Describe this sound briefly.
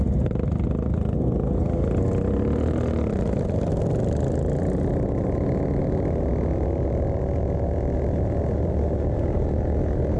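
Racing ride-on lawn mower's engine heard from on board, running hard and rising and falling in pitch as it revs up on the straights and eases off into the turns, over a steady rumble from the machine and track.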